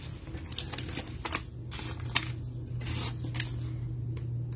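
Light, irregular plastic clicks and taps of a rigid plastic top loader and a trading card being handled, about eight short clicks, over a low steady hum.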